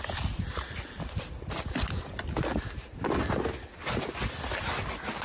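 Footsteps walking over dry grass and dirt at an uneven pace.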